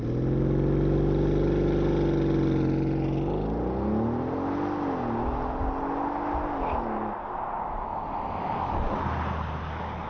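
Porsche Cayenne engine accelerating hard: a steady note for about three seconds, then its pitch climbs, dips briefly as it shifts up a gear, climbs again and falls away about six and a half seconds in, leaving steady tyre and road noise.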